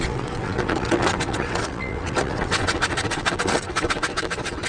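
Hand ratchet clicking in quick runs as the 10 mm nut on a lower fairing's bottom clamp is tightened by hand.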